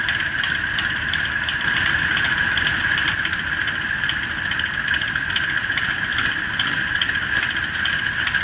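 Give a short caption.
Engines of a large pack of cruiser and touring motorcycles idling and running at low speed in a steady, continuous rumble, swelling a little now and then as bikes pull forward.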